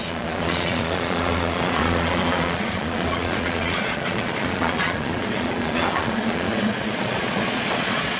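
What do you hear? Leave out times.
Freight train of covered hopper cars rolling past at speed: a steady rumble and clatter of steel wheels on the rails, with wheel squeal from the curve.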